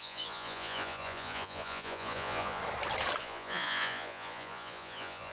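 Nature ambience: small birds chirping in quick, repeated short calls over a soft, steady water-like hiss, with a brief rush of noise about three seconds in.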